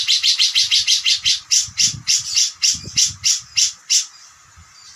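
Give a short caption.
Cucak jenggot (grey-cheeked bulbul) singing: a few loud, harsh gliding calls.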